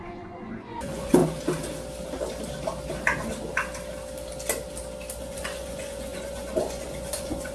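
A spoon clicking and scraping against a small cup in irregular taps, over a steady hum.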